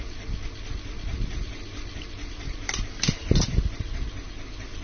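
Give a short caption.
Steady low mechanical hum.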